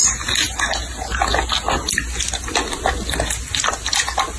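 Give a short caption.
Baby macaque biting and chewing strawberries close to the microphone.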